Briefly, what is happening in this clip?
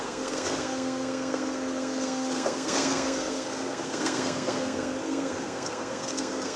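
Volvo EC750E HR high-reach demolition excavator running with a steady engine and hydraulic hum while its demolition shear tears into a brick building. Intermittent crunching and clattering of masonry.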